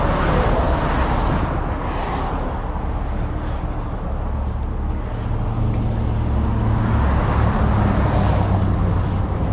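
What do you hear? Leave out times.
Heavy truck's diesel engine running steadily with a low rumble.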